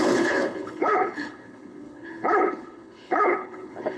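German shepherd barking three times, short sharp barks about a second apart.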